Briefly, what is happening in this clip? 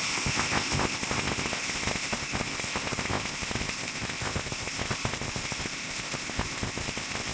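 Modified tractor puller's two Keith Black V8 engines running at a steady, loud idle: a dense, rapid train of exhaust pulses with no revving.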